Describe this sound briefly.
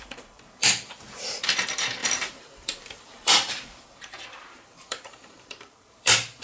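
K'nex plastic rods being snapped into connectors and plastic pieces handled on a wooden tabletop.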